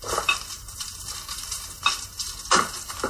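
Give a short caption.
Wooden spoon stirring sliced onions and curry leaves in hot oil in an enamel pot, with irregular scraping strokes against the pot over a light sizzle.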